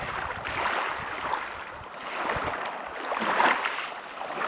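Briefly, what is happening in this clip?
Small waves washing up onto a beach.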